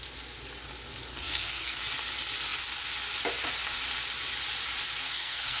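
Chopped onion and green pepper sizzling in hot oil in a frying pan. About one and a half seconds in, the sizzle turns suddenly louder as chopped tomatoes go into the hot oil, and it stays steady while the vegetables are stirred.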